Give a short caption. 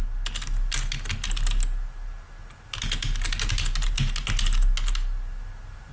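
Typing on a computer keyboard: runs of fast key clicks broken by short pauses.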